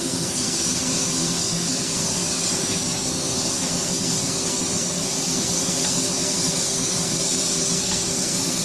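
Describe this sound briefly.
Wet-and-dry vacuum cleaner motor running steadily with a constant whine, its hose blowing air into the base of a wood fire in a chiminea. A low rushing roar of the air-fed flames runs under it, with faint crackles.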